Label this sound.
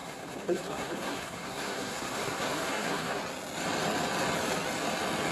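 torch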